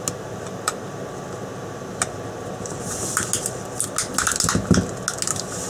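Handling clicks and taps as a rebuilt cordless drill battery pack is pressed into its hard plastic casing: a few single clicks at first, then a quick flurry of clicks in the second half.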